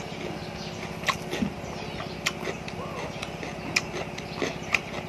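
A person chewing and smacking their lips while eating by hand, with scattered short wet mouth clicks.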